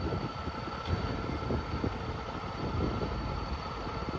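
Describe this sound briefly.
A fire engine's diesel engine running in the station bay.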